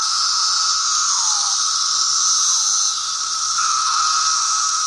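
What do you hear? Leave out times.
A dense chorus of 17-year periodical cicadas (Brood II) singing: a loud, steady, droning whine.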